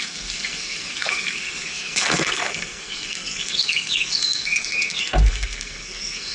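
A hooked bream (bluegill) splashing at the water's surface about one and a half seconds in as it is played toward the boat, then a sharp thump against the boat a few seconds later. Birds chirp in the background.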